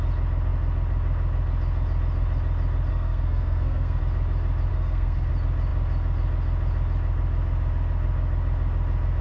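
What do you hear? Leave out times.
Massey Ferguson tractor engine idling steadily.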